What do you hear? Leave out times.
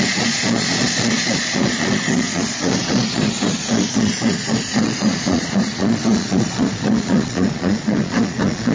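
Two steam locomotives double-heading a train as it pulls away.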